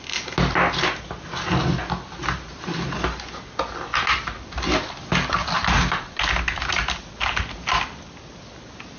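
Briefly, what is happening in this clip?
Typing on a Panteon gaming keyboard.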